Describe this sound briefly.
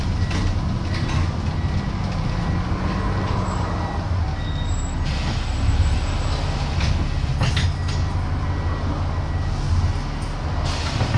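Diesel engine of a Plaxton President double-decker bus heard from on board, running with its pitch rising and falling as the bus drives.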